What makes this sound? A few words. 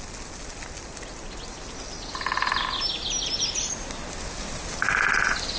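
frog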